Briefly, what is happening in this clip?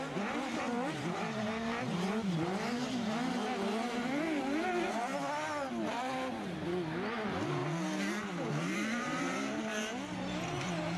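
Several racing buggy engines revving up and down over and over, their pitches rising and falling and overlapping as the buggies race around an ice track.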